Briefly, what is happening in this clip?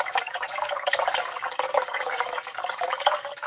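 Water running in a thin stream from a Weil-McLain HE2 boiler's brass drain valve and splashing into a partly filled plastic tub as the boiler is drained.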